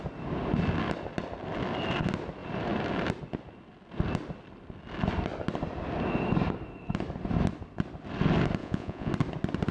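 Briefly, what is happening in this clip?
Aerial fireworks exploding: many sharp bangs and crackles in quick succession over a continuous rumble.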